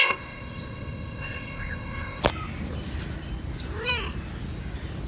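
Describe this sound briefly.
Long-haired white cat meowing.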